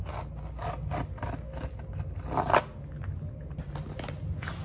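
Cardboard Kindle box being opened by hand: a run of short scrapes and rubs of cardboard, with a louder rip a little past halfway as the tear strip is pulled along the box.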